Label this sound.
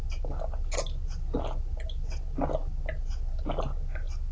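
gulping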